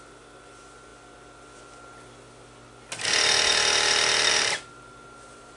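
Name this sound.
overlock machine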